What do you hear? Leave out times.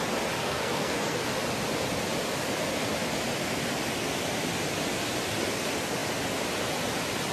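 Bigăr waterfall pouring over moss-covered rock into a fast, muddy river: a steady, unbroken rush of falling water.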